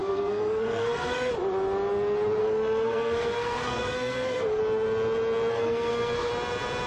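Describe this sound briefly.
Honda sport bike's engine under hard acceleration.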